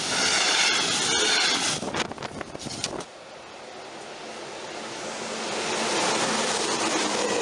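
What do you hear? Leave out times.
Trains passing at speed: a freight train running by.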